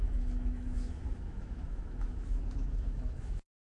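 Steady low rumble and hum of the passenger ship KM Lawit's machinery, heard inside a below-deck passenger hall. It cuts off suddenly near the end.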